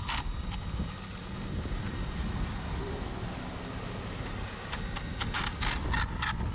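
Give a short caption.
Arrma Limitless 8S RC car's brushless electric motor and gears whining thinly as it drives slowly close by, over a steady low noise.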